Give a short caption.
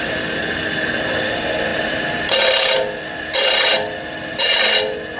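Bench disc sander running steadily.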